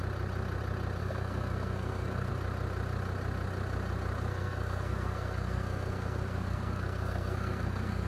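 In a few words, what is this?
car engine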